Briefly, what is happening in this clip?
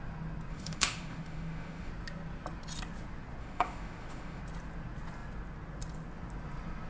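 Cooked lobster claw shell cracking and snapping as the meat is pulled out by hand, a few scattered sharp clicks over a steady low hum.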